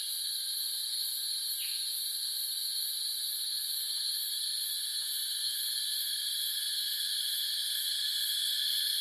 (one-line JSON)
{"title": "華龍巷, 五城村Nantou County - Cicadas and Bird sounds", "date": "2016-06-08 06:24:00", "description": "Cicadas cry, Bird sounds\nZoom H2n MS+XY", "latitude": "23.92", "longitude": "120.88", "altitude": "726", "timezone": "Asia/Taipei"}